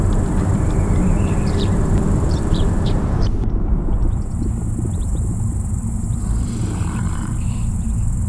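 Outdoor ambience of insects chirping in a steady, high, thin drone over a low rumble, with short chirps in the first few seconds. The background changes abruptly about three and a half seconds in.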